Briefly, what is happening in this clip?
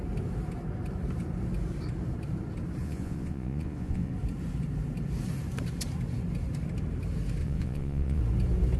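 Car driving on a city road, heard from inside the cabin: steady tyre and road noise with engine hum.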